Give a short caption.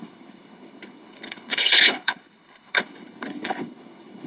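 Cordless power drill running into a timber deck beam in about five short bursts.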